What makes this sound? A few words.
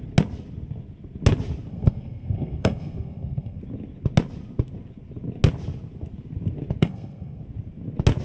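fireworks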